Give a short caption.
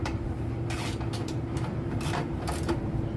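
Ratchet wrench clicking in short, irregular strokes, often in pairs, as it tightens an oil drain plug.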